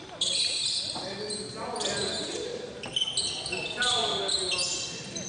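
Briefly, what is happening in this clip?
Basketball bouncing on a hardwood gym floor, with players' voices and many short, high squeaks like sneakers on the court, echoing in a large gym.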